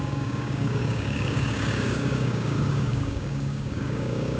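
Bajaj Pulsar NS200 motorcycle's single-cylinder engine running steadily under way, with a continuous rush of road and wind noise.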